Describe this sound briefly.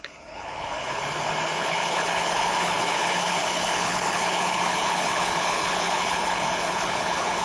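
Handheld heat gun blowing air on a low heat setting (about 80 degrees) to shrink heat-shrink tubing: a few handling clicks.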